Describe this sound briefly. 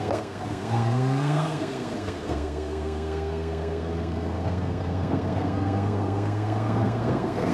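Car engine heard close up from the bonnet while driving.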